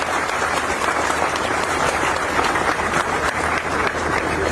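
Audience applauding, a dense, steady clapping that runs through the whole stretch.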